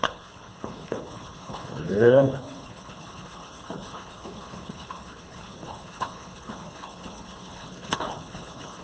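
Wire whisk beating an egg, flour and milk batter in a stainless steel bowl: a steady swishing with scattered sharp clicks of the whisk against the metal bowl.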